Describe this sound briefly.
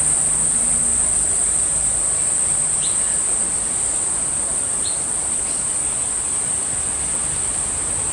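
Steady, high-pitched insect chorus.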